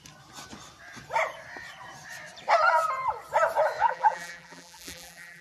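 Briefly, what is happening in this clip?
A dog barking and yipping: one bark.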